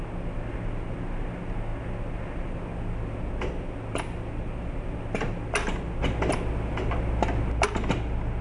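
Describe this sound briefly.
Automated stopcock assembly machine running.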